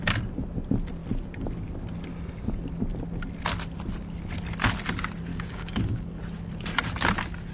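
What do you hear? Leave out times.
Live blue crabs being dumped out, their shells and claws clattering and scraping irregularly against the container and each other, with several louder rattling bursts.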